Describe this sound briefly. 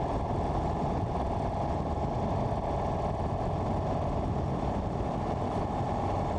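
Motorcycle engine running at a steady cruising speed, an even drone that holds the same pitch and loudness with no gear changes or revving.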